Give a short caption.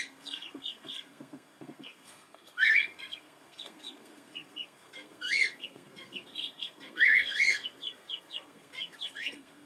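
Ducklings peeping.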